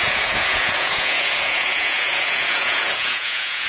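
Gas hissing steadily and loudly out of the open body of a gas pipe valve that has been taken apart for cleaning and greasing, once the rag blocking the opening is pulled out.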